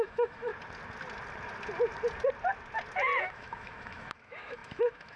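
A woman laughing in short high-pitched bursts over the steady hiss of heavy rain, with one sharp click partway through.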